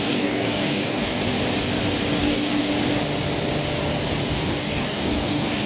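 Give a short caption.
Plastic film washing and recycling line running: a loud, steady rush of air and plastic flakes through the stainless drying pipes, over the hum of the line's motors and blowers. A few steady hum tones come and go.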